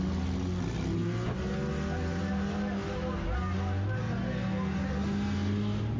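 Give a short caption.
Several demolition derby cars' engines running and revving at once, their overlapping pitches rising and falling.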